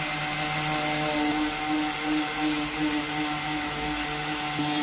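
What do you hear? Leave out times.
Electric angle grinder fitted with a paper sanding disc, running steadily against a rusted steel van sill and stripping paint and rust down to find the solid metal.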